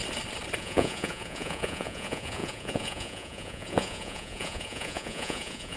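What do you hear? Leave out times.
Mountain bike riding fast down a rough dirt trail: tyres on dirt and gravel, with the bike rattling and knocking sharply over bumps, and wind rushing over the microphone.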